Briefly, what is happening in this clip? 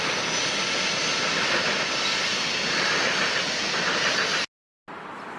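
Freight cars (covered hoppers and tank cars) rolling past at close range: steel wheels clattering over the rail joints with a high-pitched wheel squeal.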